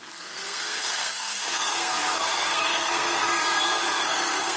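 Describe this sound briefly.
Makita 9-inch angle grinder with a metal cutting disc grinding through a steel RSJ beam, a steady harsh grinding noise.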